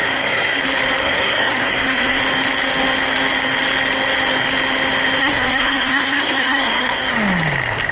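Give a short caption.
Countertop electric blender running as it blends a mango milkshake, a steady whine at one pitch.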